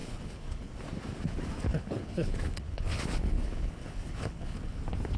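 Scattered soft thumps and crunches of people moving about in deep snow, over a low rumble.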